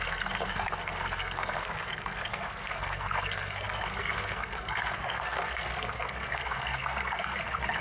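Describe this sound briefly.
Shallow stream running and splashing over rocks: a steady rush of water with fine bubbling crackle.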